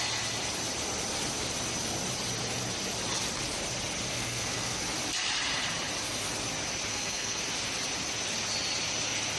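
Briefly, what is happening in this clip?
Corrugated-board rotary die-cutting machine running steadily, a constant mechanical noise with a high whine and a low hum.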